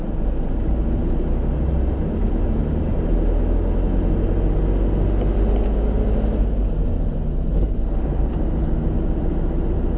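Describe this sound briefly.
Tatra 8x8 truck's diesel engine running under way, heard from inside the cab as a loud, steady low drone.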